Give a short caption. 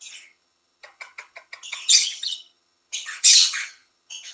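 Small pet parrots chirping.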